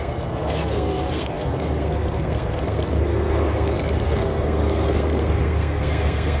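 Steady low rumble of road traffic, with the crackle and rustle of black plastic trash bags being dug through by hand.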